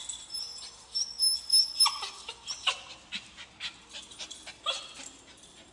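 Australian Shepherd puppy whining in short, scattered whimpers that slide down in pitch, with small clicks mixed in. The sound cuts off suddenly near the end.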